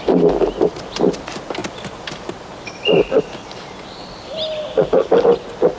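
Film soundtrack of a forest hunting scene: short low grunts in several clusters, with sharp snaps and a couple of thin bird-like whistles.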